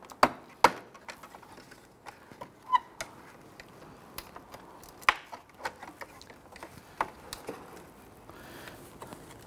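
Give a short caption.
Plastic retaining tabs and clips on a Toyota RAV4's lower grille clicking and snapping as they are pried loose by hand. The clicks and taps are irregular.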